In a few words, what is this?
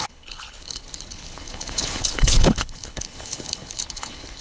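fish handling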